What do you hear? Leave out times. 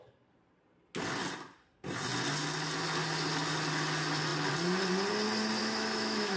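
Electric mixer grinder running with its steel jar of dry coconut, sugar, cashews and cardamom, grinding them coarsely: a click as the lid goes on, a short pulse.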